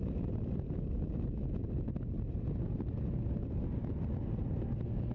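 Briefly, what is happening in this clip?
Loud, steady wind buffeting on the microphone in an open-top Mazda MX-5 at speed, mixed with its four-cylinder engine running.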